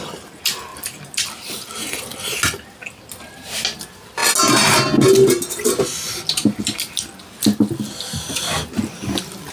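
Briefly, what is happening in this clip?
Close-up eating sounds: a person chewing and smacking on chicken and rice, with many small clicks as fingers scoop rice in a metal bowl.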